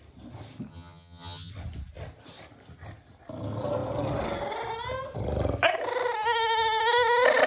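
English bulldog growling, louder from about halfway, then a long whine with a wavering pitch near the end.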